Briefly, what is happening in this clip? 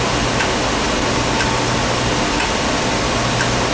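Room tone.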